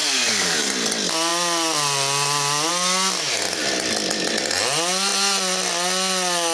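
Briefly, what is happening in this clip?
Husqvarna 550 XPG 50 cc two-stroke chainsaw revved up and held at full throttle, cutting slowly into a spruce cant. The revs sag again and again under load.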